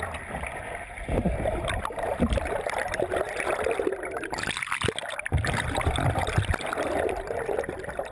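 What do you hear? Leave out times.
Churning, gurgling sea water and bubbles swirling in a whirlpool vortex, heard with the microphone underwater, with irregular low thumps throughout.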